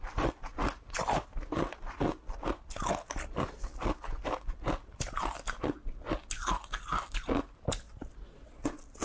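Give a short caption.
Close-miked crunching and chewing of ice dusted with matcha powder: a dense, steady run of bites and cracks.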